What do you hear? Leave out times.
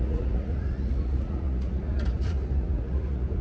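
City street ambience: a steady low rumble of traffic and urban noise.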